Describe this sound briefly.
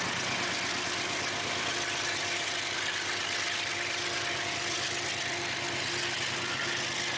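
Amtrak GE Genesis P32AC-DM diesel locomotive passing close by, its engine running with a steady whine.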